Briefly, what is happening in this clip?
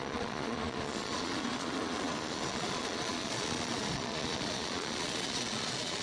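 Shinkansen bullet train pulling into the station, its cars rolling past the platform as it slows: a steady rushing noise with a low, even hum underneath.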